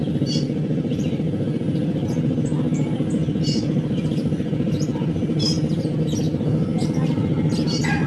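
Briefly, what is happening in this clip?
Outdoor birds chirping in short, scattered bursts over a steady low hum.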